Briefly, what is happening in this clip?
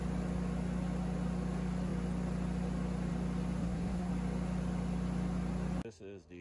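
Generac Guardian Series standby generator running steadily with a low hum.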